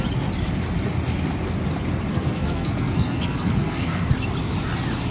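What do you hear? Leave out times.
Wind buffeting the microphone in an uneven low rumble.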